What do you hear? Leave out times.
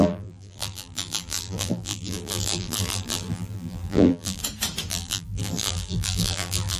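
Rapid, irregular clicking and tapping as a small dog paws at a ring on a quilted bedspread.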